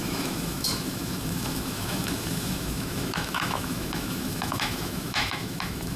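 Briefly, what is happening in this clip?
Scattered small clicks and pops over a faint steady hum as a plastic dropper squirts water onto relish and baking soda in a silicone ice cube tray, with a neighbouring cell fizzing with foam.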